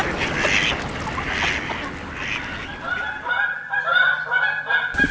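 Birds honking: a quick series of short, clean-pitched calls begins about two and a half seconds in and stops abruptly, over a faint outdoor hiss.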